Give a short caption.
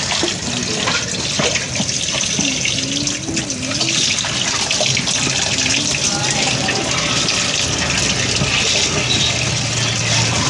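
A sulcata tortoise biting and chewing soft papaya: many short wet clicks over a steady background hiss.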